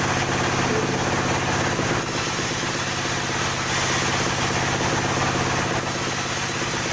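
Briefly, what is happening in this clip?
Band sawmill running steadily, its machine hum unbroken, as the band blade saws slabs off a crooked log.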